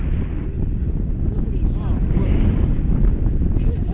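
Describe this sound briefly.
Rushing airflow buffeting a selfie-stick action camera's microphone in tandem paraglider flight: a loud, steady, deep rumble, with brief faint voice fragments now and then.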